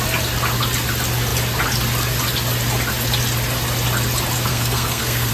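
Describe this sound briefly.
Heavy rain falling steadily, with many separate drop hits, over a steady low hum.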